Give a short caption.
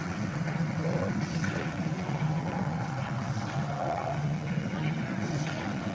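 A steady, loud low rumble with indistinct voices mixed in.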